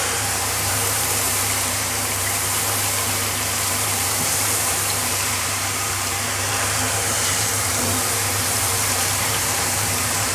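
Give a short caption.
Handheld shower head with a round brush attachment spraying water onto a tiled floor: a steady hiss of spray, with a steady low hum underneath.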